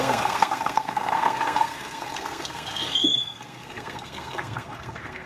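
Water pouring out in a steady rush as overnight-soaked peanuts are drained, easing off about three and a half seconds in. A short high squeak and a knock come just before it eases.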